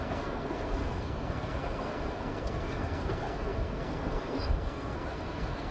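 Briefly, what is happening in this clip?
Heavy earthmoving machinery running: a steady, dense diesel rumble from dump trucks tipping their loads and a crawler bulldozer working.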